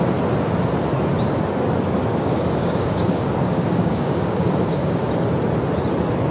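Outdoor ambience: a steady low rumbling noise with a few faint, short bird chirps scattered through it.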